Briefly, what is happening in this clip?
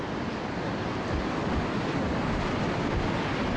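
Rushing whitewater of a river rapid, a steady hiss that grows louder as the kayak nears and reaches the breaking standing wave.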